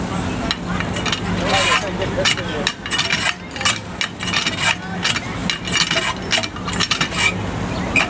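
Cast-metal hand water pump being worked, its handle and linkage clanking and clicking several times a second as it is pumped up and down. The pump may be broken and is giving little or no water.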